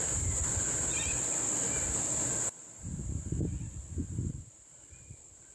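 Steady high-pitched drone of insects in the surrounding bush. It cuts off abruptly about two and a half seconds in, leaving a quieter stretch with a few soft low thumps.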